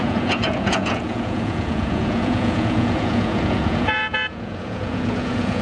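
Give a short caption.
Caterpillar 320C excavator's diesel engine running steadily while it digs soil and loads a dump truck, with repeated clanks and knocks from the bucket and falling dirt and rocks.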